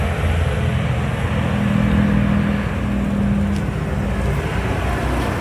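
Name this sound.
bus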